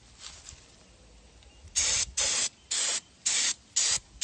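Aerosol can of carburetor and choke cleaner sprayed in about six short bursts onto a four-barrel carburetor, starting about two seconds in.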